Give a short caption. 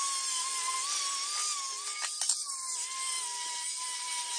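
Electric angle grinder with a sanding disc running against a rusty steel sheet: a steady high whine over a gritty hiss, its pitch dipping and wavering slightly as the disc is pressed into the metal to strip the rust.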